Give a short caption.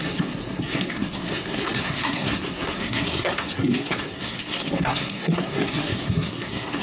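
Water running and splashing in a kitchen sink whose drain is plugged with grease.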